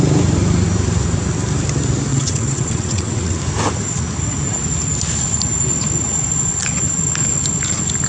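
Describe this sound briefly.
Distant road traffic.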